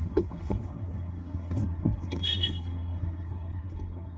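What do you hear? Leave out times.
A person getting into a car's driver's seat: scattered knocks and rustles.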